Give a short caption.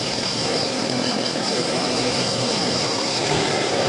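Small engine running on 100% HHO gas (hydrogen-oxygen from electrolysis). Its speed wavers, sagging and picking up again several times.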